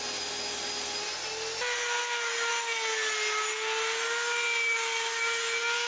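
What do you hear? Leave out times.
A high-speed rotary tool with a sanding drum grinds rust off the steel finger ring of a scissors half, its steady whine wavering slightly in pitch as it bears on the metal.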